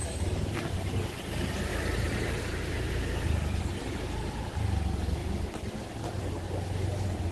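Steady low rumble of motor traffic in a city street, with scooter engines running.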